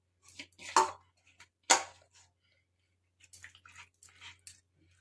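Hand rubbing wet spice paste into a raw fish head in a stainless steel bowl: soft squelching and scraping, with two sharper knocks about one and two seconds in and a run of small clicks and squelches later.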